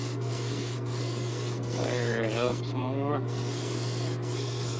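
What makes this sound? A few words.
heat gun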